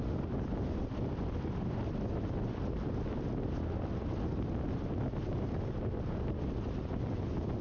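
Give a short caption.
Steady road and wind noise from a car driving at highway speed, with wind buffeting the microphone; an even rush that holds level throughout.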